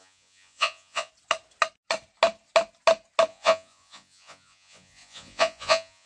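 A blade chopping into wood with a steady rhythm: about ten ringing knocks at roughly three a second, then a short pause and two or three more strokes near the end.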